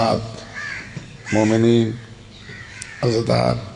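A man's voice through a public-address microphone, speaking in three short phrases with pauses between them.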